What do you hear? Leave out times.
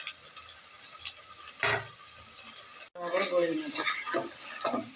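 Onions and tomatoes sizzling in hot mustard oil in an open pressure cooker.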